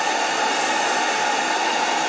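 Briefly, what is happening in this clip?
Small double-acting oscillating V-twin model steam engine (PMR V-twin) running fast on steam from a Saito BT1L boiler.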